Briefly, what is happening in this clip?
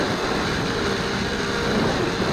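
A Blade 200 QX quadcopter's small electric motors and propellers whining, picked up by its onboard camera, with the pitch wavering as the throttle changes. Wind rushes across the microphone throughout.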